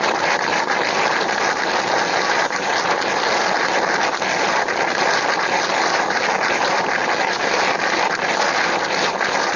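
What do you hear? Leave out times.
Geothermal hot spring bubbling, recorded close: a steady, dense churn of small bubbles with a fine crackling texture.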